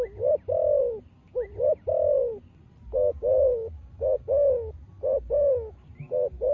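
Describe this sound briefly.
Spotted dove cooing.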